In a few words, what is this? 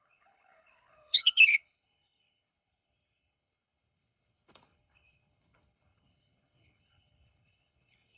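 bulbul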